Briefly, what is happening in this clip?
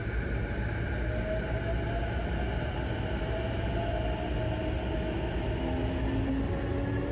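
Running sound heard inside the passenger car of a JR East E233 series 7000-number electric train: a steady low rumble from the wheels and running gear.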